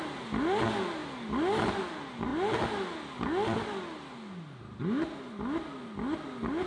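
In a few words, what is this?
car exhaust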